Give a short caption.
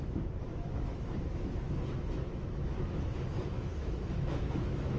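An R62A subway train running along the track, heard from inside the front car.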